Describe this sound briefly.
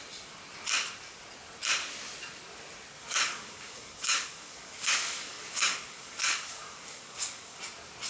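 Fabric scissors snipping through sequined fabric.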